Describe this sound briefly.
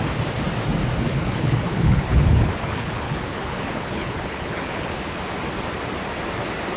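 Heavy thunderstorm rain pouring steadily onto a street and parked cars, with thunder rolling and rumbling through the first two-thirds.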